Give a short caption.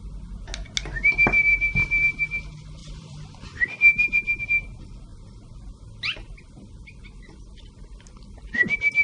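A person whistling four held notes on one steady pitch, each opening with a quick upward slide, with a short rising chirp between the third and fourth. The whistle is the cue that makes newly hatched chicks in the nest open their mouths for hand-feeding.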